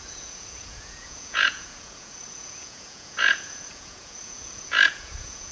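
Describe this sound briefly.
Toco toucan calling.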